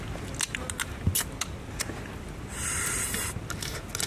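Close-up eating sounds of cooked crab legs and claws being bitten and chewed: a series of sharp cracks and crunches of the shell, with a longer noisy stretch about three seconds in.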